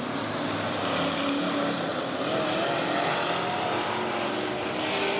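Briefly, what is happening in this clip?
A field of B-Mod dirt-track race cars racing, their V8 engines loud and continuous, the engine notes rising and falling as the cars run through the turns.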